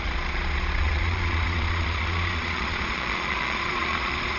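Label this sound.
go-kart engine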